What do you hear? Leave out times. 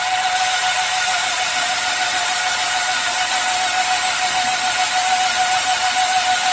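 Bullet-style personal blender's motor running at a steady high whine as it blends pancake batter.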